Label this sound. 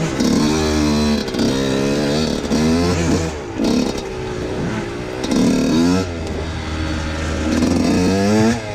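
motorcycle engine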